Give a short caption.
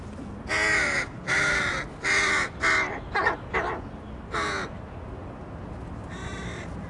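Crows cawing.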